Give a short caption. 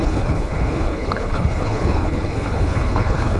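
Bajaj Pulsar 180's single-cylinder engine running steadily with road noise while the motorcycle is ridden.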